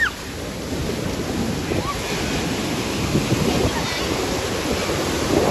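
Ocean surf breaking and washing up a sandy beach, a steady rushing noise, with wind on the microphone. Voices of people in the water are mixed in, including a high cry right at the start.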